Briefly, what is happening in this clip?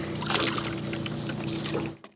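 Bow-mounted electric trolling motor running steadily with a fixed hum and a wash of hiss.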